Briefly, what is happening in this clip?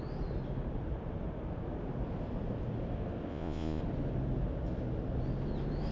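Steady low outdoor rumble of urban background noise.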